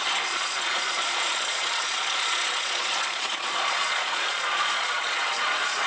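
Bench drill press running with a 6.5 mm twist bit cutting into the hub of a metal pulley held in a vise. It makes a loud, steady drilling noise. This is the tapping hole for an M8 set-screw thread.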